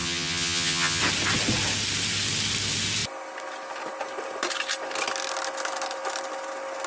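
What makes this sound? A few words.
frying pan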